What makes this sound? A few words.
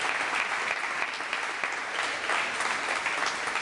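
applause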